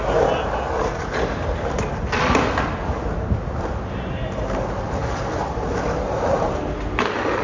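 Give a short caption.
Skateboard wheels rolling and carving around a concrete bowl in a steady rumble, with a few sharp clacks along the way.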